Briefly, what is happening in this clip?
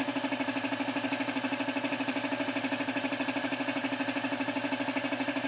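Air compressor running steadily for spray-finishing, with a fast even pulse, under a hiss of spraying.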